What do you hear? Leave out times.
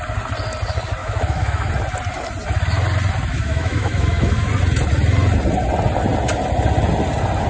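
Yamaha R15 V3's 155 cc single-cylinder engine running under light throttle at low speed over a dirt trail, heard close up from the bike, with knocks and rattles from the rough ground.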